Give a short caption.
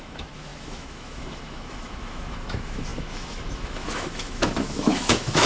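Rear-loading refuse truck's engine running steadily.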